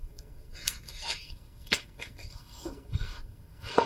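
A sheet of cut adhesive vinyl being handled close by: faint crinkling rustles broken by a few sharp crackling clicks, the sharpest at the very end.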